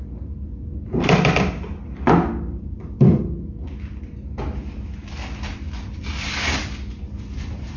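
Handling noises as a blood pressure cuff and its coiled cable are taken up and readied: three knocks about a second apart, the last with a dull thud, then a longer rustle near the end.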